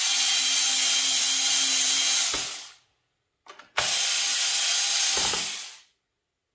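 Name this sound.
electric screwdriver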